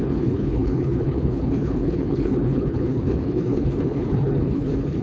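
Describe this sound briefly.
Steady low rumble of cabin noise inside an Airbus A321 airliner in flight, the engines and airflow heard from a window seat.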